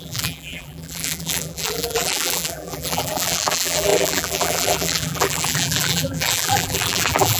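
Dry leaves, twigs and plant stems rustling as they are handled, in irregular bursts that get louder about one and a half seconds in.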